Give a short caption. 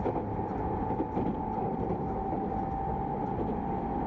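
Onboard running sound of a refurbished E217 series electric train, heard inside a motor car.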